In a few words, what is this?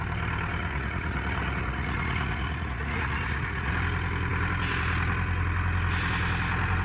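backhoe engine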